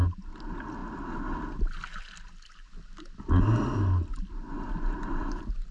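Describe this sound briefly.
Scuba diver breathing through a regulator.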